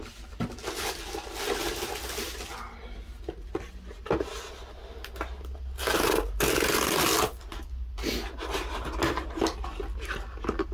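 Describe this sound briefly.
Cardboard packaging being torn open by pulling its perforated tear strip.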